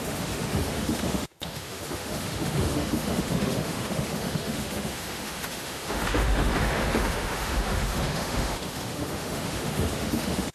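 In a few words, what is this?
thunderstorm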